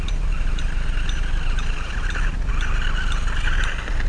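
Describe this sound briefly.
Electric RC car drivetrain, a brushed RC4WD 45-turn motor and its gears, whining in surges that rise and fall with the throttle over a steady low rumble.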